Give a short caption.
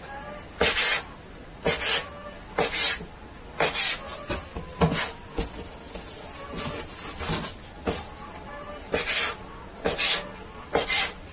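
Kitchen knife cutting soft rolled dough into diamond-shaped pieces.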